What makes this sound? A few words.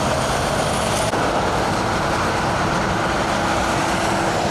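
traffic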